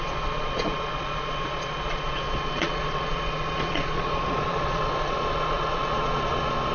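Steady electrical background hum with a faint, constant high tone, and a few light clicks about a half, two and a half and three and a half seconds in.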